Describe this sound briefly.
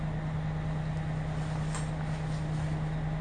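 Scania L113CRL bus's rear-mounted 11-litre six-cylinder diesel running while the bus is under way, heard from inside the passenger saloon.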